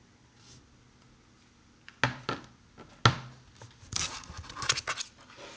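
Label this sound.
data tones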